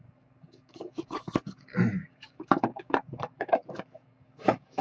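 Trading-card packaging being handled and opened by hand: a quick run of crinkles, clicks and light taps as the pack is unwrapped and the cards are taken out.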